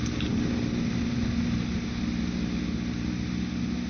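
Steady low hum with hiss from a VHS videotape starting to play back, beginning suddenly, with a couple of faint ticks about half a second in.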